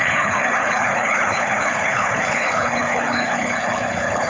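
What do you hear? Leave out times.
Running machinery of a snack production line: a steady mechanical noise with a faint high whine held throughout.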